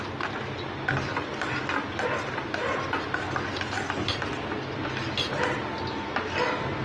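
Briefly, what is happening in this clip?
Steel spoon stirring wet ground chutney in a stainless steel bowl, with irregular clinks of metal on metal as it scrapes the sides.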